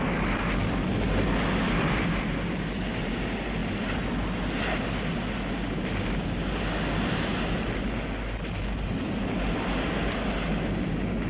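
Dense, continuous rumble of an artillery bombardment, with shell bursts running together so that no single blast stands out.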